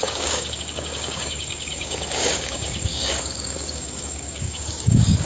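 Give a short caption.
Insects trilling steadily in a rapid, even high-pitched pulse, over the rustle of someone walking through low vegetation.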